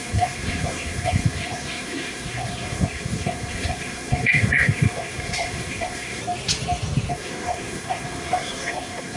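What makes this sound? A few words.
bird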